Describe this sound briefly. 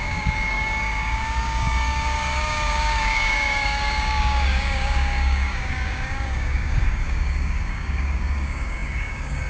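Mini fixed-pitch RC helicopter in flight: a steady motor and rotor whine whose pitch drifts slowly up and down as the throttle changes, over a low rumble.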